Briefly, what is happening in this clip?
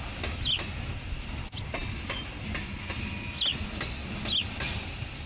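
Loaded freight train of tank cars rolling past steadily, with a low rumble and wheels clicking over rail joints.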